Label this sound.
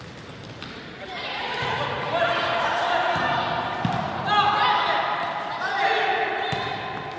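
referee whistle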